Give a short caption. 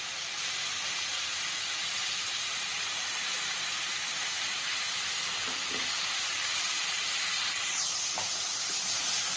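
Mutton pieces sizzling steadily in hot oil in a steel karahi, with a few light clicks of a metal spoon against the pan as it is stirred.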